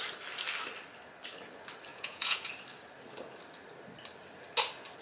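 A person drinking from a glass close to the microphone: faint sips and swallows, with a small click about two and a half seconds in and a sharper click near the end.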